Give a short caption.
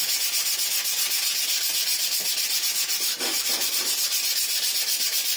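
Sandpaper scrubbed fast back and forth over the rusty steel end of a motorcycle handlebar, taking off rust and old grip glue where the throttle tube sits.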